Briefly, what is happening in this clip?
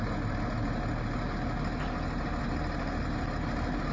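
The engine of a 1992 Ford F700 bucket truck runs steadily, powering the hydraulic aerial boom as it is lowered.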